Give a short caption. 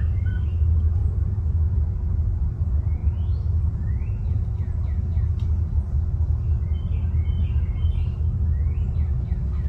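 Outdoor ambience: a steady low rumble.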